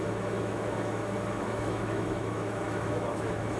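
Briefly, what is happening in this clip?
Gornergrat Bahn electric cog-railway train running uphill: a steady motor and running-gear hum with a rumble.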